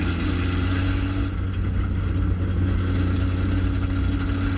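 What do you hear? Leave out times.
Four-cylinder ministock dirt-track race car's engine heard from inside the cockpit, running hard at racing speed.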